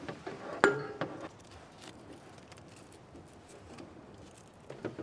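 Small clinks and knocks as a lamp is handled and fitted onto a metal light-stand pole. The loudest is a sharp clink about half a second in that rings briefly, and a few softer clicks follow near the end.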